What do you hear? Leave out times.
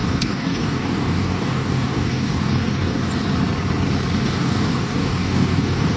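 Gas burner under a large stockpot of water running steadily, a constant rushing noise with a strong low rumble.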